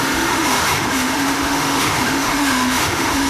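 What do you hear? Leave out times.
Blendtec blender motor running at high speed with a Twister jar.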